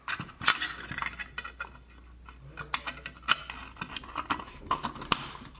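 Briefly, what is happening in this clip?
Two halves of a thin aluminum case being pressed and fitted together by hand: a run of sharp clicks and light scrapes of metal on metal.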